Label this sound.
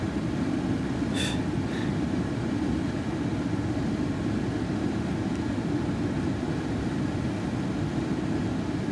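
car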